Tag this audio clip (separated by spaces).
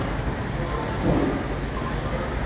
voice speech